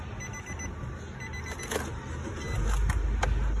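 2012 Nissan Versa's four-cylinder engine started from the driver's seat: a few clicks, then near the end the engine catches and settles into a steady low idle.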